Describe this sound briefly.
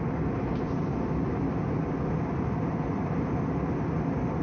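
Steady cabin noise of an Airbus A320 airliner in flight, heard at a window seat: the jet engines' drone and the rush of air along the fuselage.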